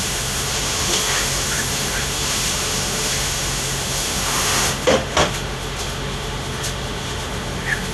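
Steady outdoor hum of a high-rise city with a low drone under it and no thunder. Two sharp knocks about a quarter second apart come about halfway through, and three faint short chirps come near the end.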